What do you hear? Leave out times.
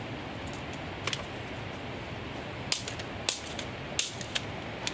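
Bamboo being cut and split with a knife, the poles and strips clattering against rock: sharp, irregular cracks and taps in clusters, over a steady background hiss.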